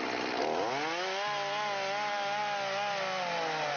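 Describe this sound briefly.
Two-stroke gas chainsaw running at high revs while cutting lengthwise through a log.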